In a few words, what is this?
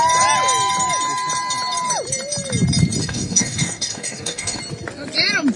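cowbell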